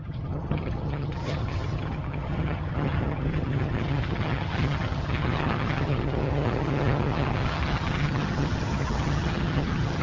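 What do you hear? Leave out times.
Wind rushing and buffeting over a GoPro Hero11 Black's microphone as a skier speeds down a groomed piste at up to about 65 km/h, with the hiss of skis on packed snow.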